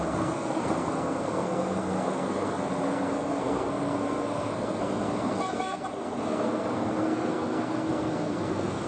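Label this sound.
bus engine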